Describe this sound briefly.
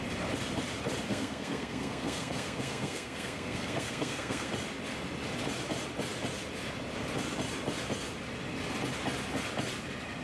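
DF200 diesel-electric freight locomotive running past.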